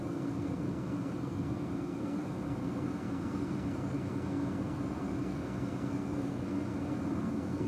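Car driving along a road, heard from inside the cabin: steady, loud engine and road noise with no change in speed.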